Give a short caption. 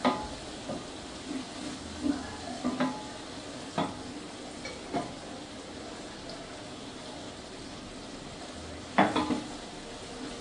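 Sliced onions frying in oil in a large aluminium pot, a steady sizzle, as a wooden spatula stirs them and knocks against the pot now and then.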